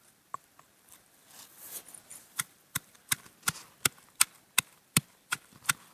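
Stone pestle pounding shallots, garlic and curry leaves in a stone mortar. A steady run of about a dozen strikes, about three a second, starts about two and a half seconds in and grows louder.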